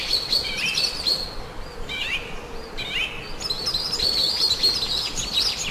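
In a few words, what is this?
birds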